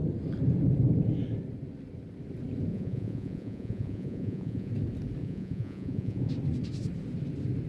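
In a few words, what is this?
thunder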